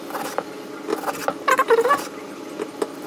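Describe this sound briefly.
Kitchen knife slicing raw sea bass fillet on a plastic cutting board: faint, irregular light ticks and taps of the blade on the board and the wet flesh being handled.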